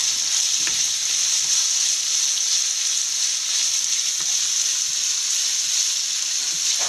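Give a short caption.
Sliced onions sizzling in hot oil in a frying pan with a steady frying hiss, stirred now and then with a wooden spatula while they soften.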